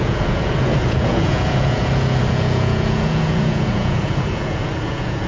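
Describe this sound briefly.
Car engine running and revving.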